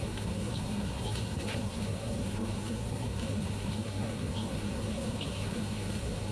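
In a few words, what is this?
chick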